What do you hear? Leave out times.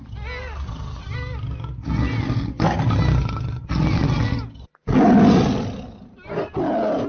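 Tiger roaring and growling again and again, long rough calls with short breaks between them.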